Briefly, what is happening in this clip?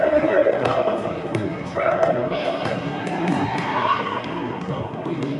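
Basketball bouncing on a hardwood gym floor as it is dribbled up the court, with voices shouting over it, all echoing in the gymnasium.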